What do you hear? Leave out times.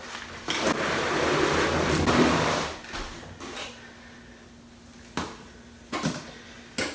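Steel trowel scooping wet mortar from a bucket and scraping it flat across a plywood subfloor.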